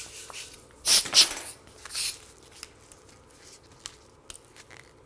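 Hand balloon pump inflating a long black latex modelling balloon: three short airy whooshes of the pump strokes, the first two close together about a second in and a third a second later, followed by a few faint clicks and rubs of the latex being handled.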